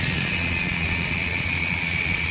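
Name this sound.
RC helicopter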